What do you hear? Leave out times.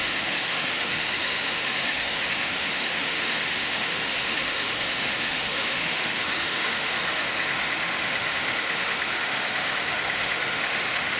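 Homemade band sawmill running steadily between cuts, a constant even machine noise with no change in pitch or load.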